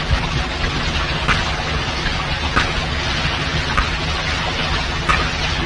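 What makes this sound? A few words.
rain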